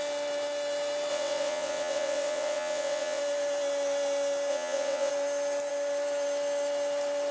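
A Spanish-language radio football commentator's goal cry, a long "gooool" held as one unbroken, steady note at full voice.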